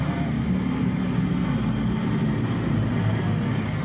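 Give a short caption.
Pressurised brass kerosene blowtorch burning steadily as its flame singes the hair off a goat carcass.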